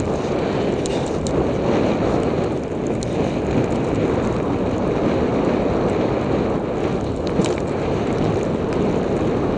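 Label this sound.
skiing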